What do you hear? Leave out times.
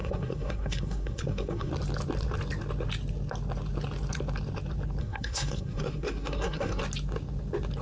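Close-miked mouth sounds of a person eating chicken feet curry with rice: wet chewing and biting with many small sharp clicks and crunches, over a steady low hum.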